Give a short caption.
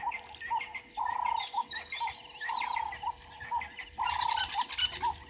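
Wild birds calling.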